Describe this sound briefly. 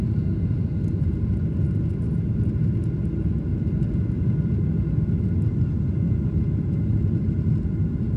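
Airliner jet engines at takeoff power, heard inside the cabin by the wing: a steady low roar with faint steady whining tones above it, unbroken through lift-off and the initial climb.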